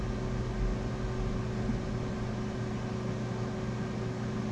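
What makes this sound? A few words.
machine hum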